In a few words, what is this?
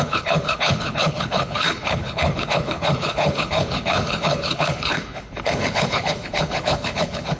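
scraping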